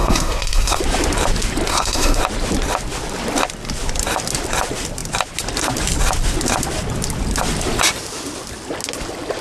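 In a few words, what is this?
campfire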